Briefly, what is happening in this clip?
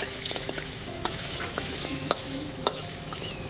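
Pork trotters sizzling in oil in a black wok, stirred with a metal spatula that scrapes and clinks against the pan at irregular moments. The meat is being fried until the fat renders out, before the spices go in.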